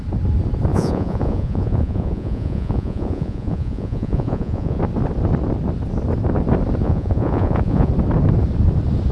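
Wind buffeting the microphone: a loud, uneven low rumble that gusts throughout, a little stronger toward the end.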